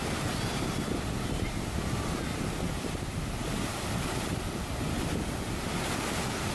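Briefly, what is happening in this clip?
Ocean surf breaking and washing up the beach, with wind buffeting the microphone as a steady rumble.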